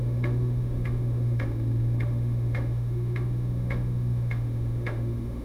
front room ambience ... recorded with olympus ls 14 integral mics ... ticking of a wall mounted pendulum clock ... my last visit to what was our family home ... my brother and myself had spent sometime together clearing the remnants ... here's to jack and babs ... no sadness in our memories of you ... bless you folks ...